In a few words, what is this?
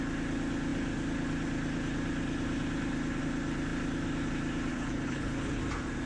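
tractor engine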